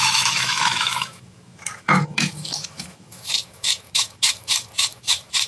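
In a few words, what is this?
pouring water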